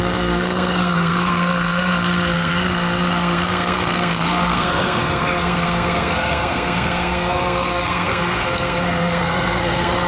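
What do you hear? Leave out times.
A string-trimmer lawn edger's small engine running steadily at high speed.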